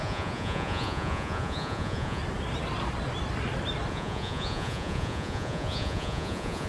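Small birds chirping repeatedly, short high chirps over a steady low outdoor rumble.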